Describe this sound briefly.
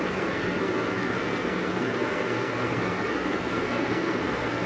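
Steady mechanical whir with a low hum from a running motor-driven appliance.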